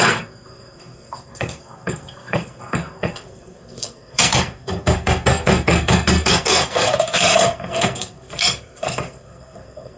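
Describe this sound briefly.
Kitchen handling sounds around a stainless steel pressure cooker: a wooden spoon knocking on the cup and the pot, and the pressure cooker lid being fitted and clamped shut.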